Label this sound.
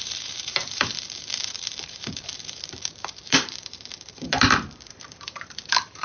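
frying pan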